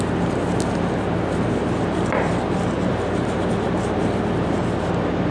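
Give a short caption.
Fine 0000 steel wool rubbing over a small steel tap handle, buffing a coat of cold bluing: a steady rubbing.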